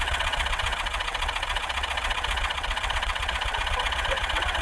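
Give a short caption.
1984 VW Vanagon's freshly rebuilt water-cooled flat-four engine starting.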